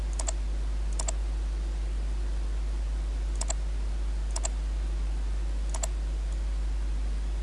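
Computer mouse clicked six times at uneven intervals, each click a quick press-and-release pair. A steady low electrical hum runs underneath.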